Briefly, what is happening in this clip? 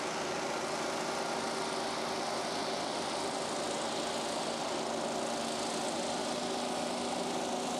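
Rescue hovercraft's engine and ducted propeller running with a steady drone as the craft comes closer.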